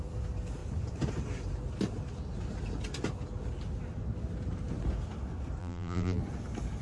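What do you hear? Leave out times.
Cabin noise of a high-speed train rolling into a station: a steady low rumble with a faint hum, broken by a few sharp clicks or knocks.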